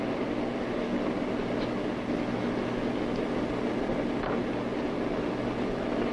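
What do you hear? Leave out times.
Disk drive and machinery of an IBM 1440 data processing system running with a steady hum while a removable disk pack is swapped.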